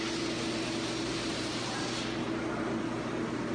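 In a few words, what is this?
room tone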